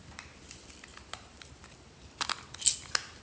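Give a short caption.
Small plastic glitter containers handled and shaken over a tray of slime.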